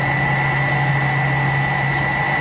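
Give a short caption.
Tupolev Tu-134's rear-mounted Soloviev D-30 turbofan engines heard from inside the cabin: a steady jet whine with a high tone over a constant rumble.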